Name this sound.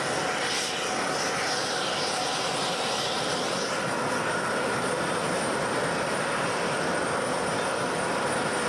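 jet engine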